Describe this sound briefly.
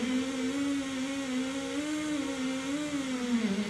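Air motor of a Tri Tool 208B pipe beveling machine running a cut on 6-inch stainless schedule 80 pipe, a loud steady whine.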